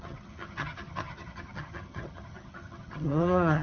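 Airedale terrier puppy panting softly, then near the end a drawn-out voice sound that rises and falls in pitch.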